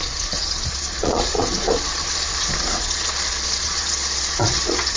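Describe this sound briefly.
Sliced onions and spices sizzling in hot oil in a frying pan, a steady high hiss.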